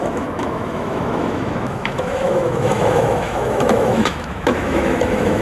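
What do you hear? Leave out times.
Skateboard wheels rolling over pavement, broken by a series of sharp clacks and slaps as the board is popped and lands.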